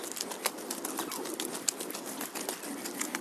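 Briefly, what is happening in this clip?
Rain pattering.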